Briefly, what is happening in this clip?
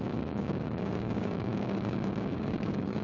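Ariane 5 rocket at liftoff: the loud, continuous rumble and crackle of its two solid rocket boosters and Vulcain 2 main engine.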